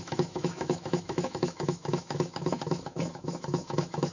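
Thick yeast batter of flour and warm water being beaten in a glass bowl, a wet slapping at about four strokes a second.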